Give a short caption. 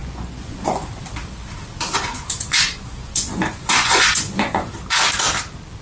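Torx T10 screwdriver backing out the small corner screws of an iMac's LCD panel.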